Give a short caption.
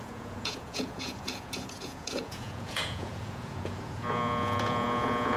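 Light handling clicks and scrapes.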